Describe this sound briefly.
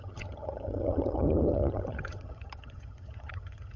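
Underwater sound of tidal surge churning over a reef, heard through a GoPro's waterproof housing: a steady low rumble with rushing swells of churning water and bubbles.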